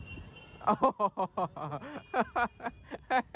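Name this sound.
laughter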